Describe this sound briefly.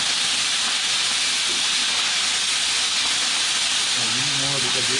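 Oxy-fuel cutting torch cutting steel.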